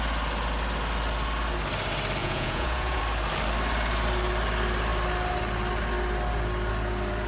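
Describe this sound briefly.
An engine idling steadily, with a low hum and several steady tones that barely change, and a few short bursts of hiss.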